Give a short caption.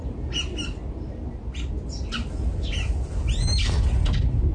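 Sparrows chirping in short, scattered calls.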